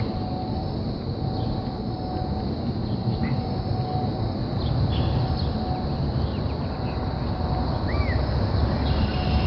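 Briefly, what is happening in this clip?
Somfy electric motor running steadily with a faint, evenly pulsing hum as it rolls up the awning's solar drop screen, under a low outdoor rumble with two short bird chirps.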